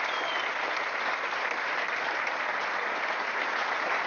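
Concert audience applauding steadily, with a brief whistle from the crowd just after the start.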